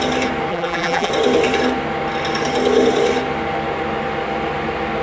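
Hand file rasping against brass bar stock spinning in a lathe chuck, chamfering its sharp edge: three faint strokes, ending about three seconds in, over the steady hum of the running lathe spindle.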